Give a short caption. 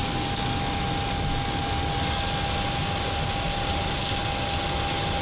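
Steady cockpit background noise of a parked Boeing 737-800.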